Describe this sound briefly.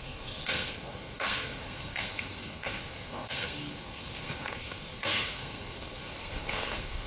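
A machete chopping through brush and saplings: about a dozen sharp, irregular strikes. Behind them a steady high insect buzz runs throughout.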